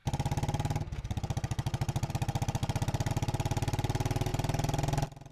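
Motorcycle engine running very loud with a rapid, even exhaust beat through a changed, non-stock silencer: the kind of exhaust noise that breaks the noise limit. It starts suddenly, dips briefly about a second in, and cuts off abruptly near the end.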